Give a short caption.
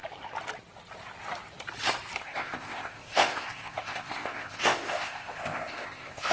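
Muddy pond water being bailed out with a bucket.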